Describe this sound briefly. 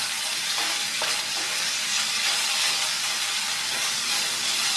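Sliced red onions sizzling in hot coconut oil in a pan, stirred steadily with a wooden spatula that scrapes and turns them, with a steady frying hiss and scattered small clicks and scrapes.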